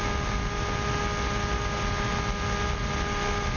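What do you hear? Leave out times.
The electric motor and pusher propeller of an AXN Floater-Jet RC plane whining at a steady pitch in flight, under heavy wind rush on the plane's onboard camera.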